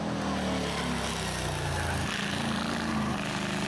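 A pre-war racing car's engine revving hard as the car approaches up the hill. The note dips and rises again a little over two seconds in.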